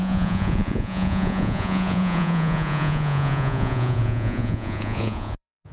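Historic rally car passing at speed: its engine note holds steady, then drops in pitch as it goes by and pulls away. The sound cuts off suddenly near the end.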